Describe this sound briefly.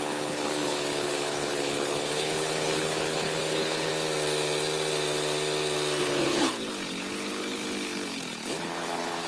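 OREC HRC664 walk-behind hammer knife mower running: a steady engine drone mixed with the rushing noise of the flail rotor cutting grass.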